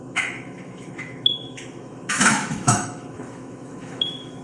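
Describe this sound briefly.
Kitchenware clattering: a handful of sharp clinks and knocks, two of them ringing briefly.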